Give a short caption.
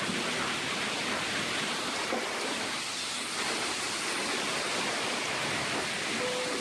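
Torrential rain mixed with hail pouring down steadily in a severe thunderstorm.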